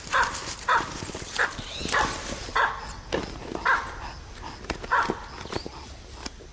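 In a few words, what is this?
baboon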